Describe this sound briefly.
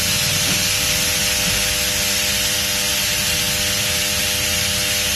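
Steady electrical hum with a few soft rustles of cloth being handled.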